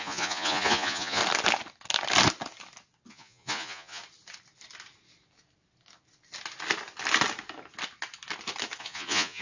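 Paper drink-mix pouch crinkling and rustling as hands work it open, in two spells with a quiet pause in the middle.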